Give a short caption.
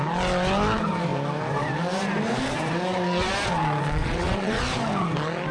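Car engine revving hard, its pitch swinging up and down again and again, with tyres squealing as in drifting or a burnout.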